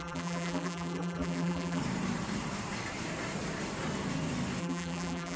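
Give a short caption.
Textile dyeing-unit machinery running steadily, a loud continuous mechanical noise with a low rumble and a faint clatter.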